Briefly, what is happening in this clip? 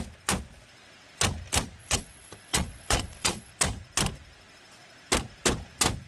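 Bamboo being knocked into place on a woven bamboo wall: an uneven run of sharp wooden clicks and knocks.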